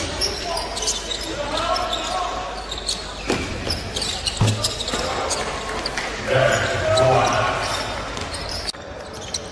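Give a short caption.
Live basketball game sound: a ball bouncing on the hardwood court with players' and coaches' indistinct shouts, echoing in a large, mostly empty hall.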